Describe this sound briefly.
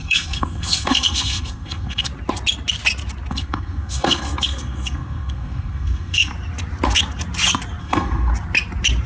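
Tennis balls struck by rackets and bouncing on a hard court during a baseline rally.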